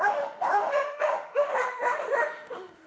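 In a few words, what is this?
dog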